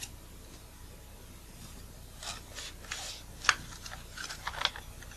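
Nikon Nikkor 24-85mm VR lens barrel parts rubbing, scraping and clicking as the lens is turned in the hands to seat a part in its groove, with a sharper click a little past the middle.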